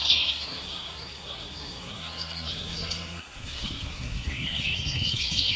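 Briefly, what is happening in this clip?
Birds chirping and singing in quick, repeated short notes throughout.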